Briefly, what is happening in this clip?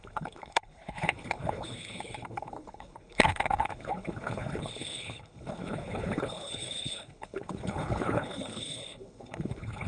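Underwater sound through a diver's camera housing: water noise and gurgling bubbles, with many irregular clicks and knocks from gear moving against the housing.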